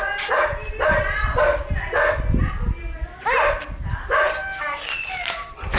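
A dog barking repeatedly: about ten short, fairly high barks in quick succession, roughly two a second.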